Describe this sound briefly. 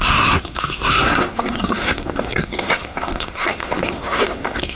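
A person biting and chewing pieces of crisp apple close to the microphone, with crunching.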